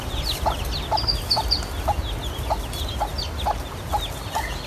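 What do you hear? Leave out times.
Silkie hen clucking in a steady series of short calls while her chicks peep.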